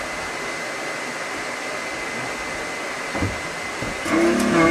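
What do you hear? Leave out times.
A steady pump hum from the biodiesel processor circulating warm oil, with a few clicks.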